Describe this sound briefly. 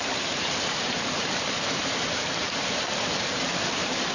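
Hailstones falling steadily and striking the ground, paving and garden plants.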